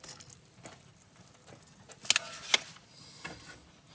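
Scattered light clicks and taps of hand handling around a pool heater's gas valve while soapy water is put on it in a leak check, with a faint hiss near the end.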